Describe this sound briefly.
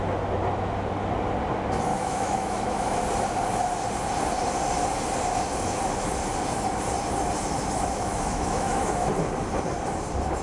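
Running sound heard inside a Sotetsu 10000 series electric train with Mitsubishi IGBT-VVVF inverters.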